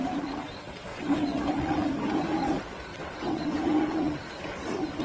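A large animal calling during a predator attack: about four drawn-out, steady-pitched cries, each about a second long, with short gaps between them.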